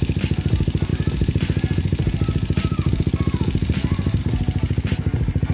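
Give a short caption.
Yamaha Mio Sporty scooter's single-cylinder four-stroke engine, bored out to about 160cc with a 59 mm cylinder, idling steadily.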